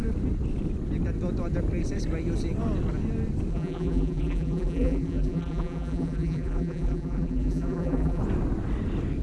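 Wind buffeting the camera microphone in flight under a tandem paraglider: a loud, steady low rumble. Faint, muffled voices come through under it now and then.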